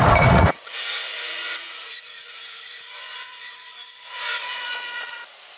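A sharp knock as a hand grabs a board, then a table saw ripping a thin strip from a beech board, with a steady whine from the cut in the middle of the pass.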